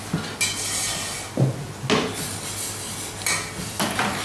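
Metal cooking utensils clinking and knocking against pots and pans, about six sharp strikes spread unevenly, over a steady low hum.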